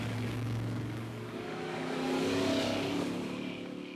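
A motor vehicle driving fast, with engine hum and loud rushing road noise. The engine note climbs and grows louder in the second half.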